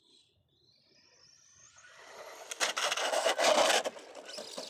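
Arrma Granite 4x4 RC truck with a 3900 kV brushless motor whining and rising in pitch as it speeds up. Then comes a loud rush of tyres on rough asphalt, with knocks and scraping as the truck hits the pavement and lands, easing off near the end.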